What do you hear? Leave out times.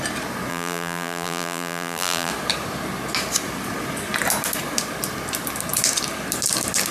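Chopsticks clicking and scraping against a ceramic frying pan and a ceramic plate as fried pieces are moved across, with scattered clinks of dishes.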